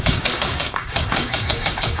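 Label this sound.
airsoft gun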